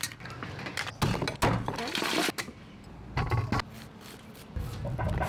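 Kitchen handling sounds: a run of sharp knocks, crackles and scrapes as hard mud crab shells are moved around in a stainless steel colander, with softer crunchy cutting of corn kernels near the end.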